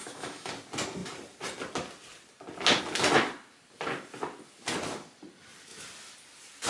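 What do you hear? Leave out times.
Clothes and a shopping bag being handled.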